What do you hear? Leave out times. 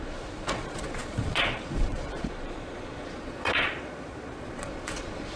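Snooker balls clicking: the cue tip striking the cue ball and balls knocking together during a break.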